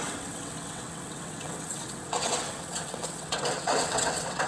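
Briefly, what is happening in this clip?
Demolition excavator's diesel engine running steadily while it tears into a house, with irregular crashes and cracks of breaking brick, timber and glass debris.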